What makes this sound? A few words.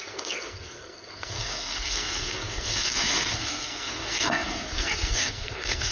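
rice straw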